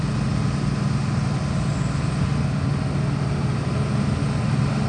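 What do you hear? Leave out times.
Hitachi Zaxis hydraulic excavator's diesel engine running steadily as the boom, arm and bucket are worked.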